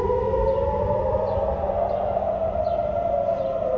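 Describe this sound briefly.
Civil-defence rocket-alert sirens wailing.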